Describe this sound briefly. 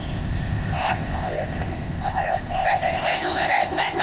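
Outdoor football-pitch ambience: players' distant shouts and calls, with a few sharp thuds of a football being kicked on artificial turf.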